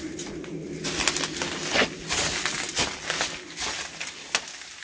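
Footsteps on dry straw and old barn boards: faint rustling and crackling with scattered sharp clicks, the loudest about two and three seconds in.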